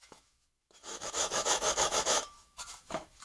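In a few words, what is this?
hand saw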